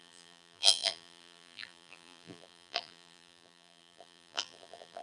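Small metal parts and a hand tool clicking and tapping against a Holset HX40 turbocharger's aluminium bearing housing as the thrust parts are fitted: scattered single ticks, then a quick run of light ticks near the end.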